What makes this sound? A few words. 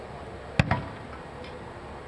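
thrown blade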